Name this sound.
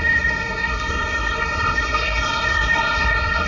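siren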